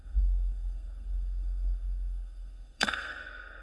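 A single .338 Winchester Magnum rifle shot about three seconds in, striking a steel drum bullet trap filled with crumb rubber. It is a sharp crack followed by a ringing that fades over about a second and a half, over a steady low rumble.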